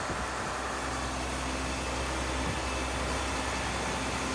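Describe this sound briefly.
International DT-466 turbo diesel running steadily at pump speed, driving the Hale fire pump.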